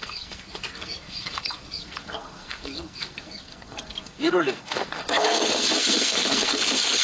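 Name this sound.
frying food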